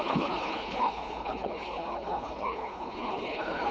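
Seawater splashing, with a steady wash of water noise and people's voices and calls around.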